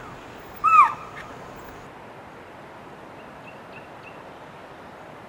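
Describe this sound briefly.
Birds calling in the scrub.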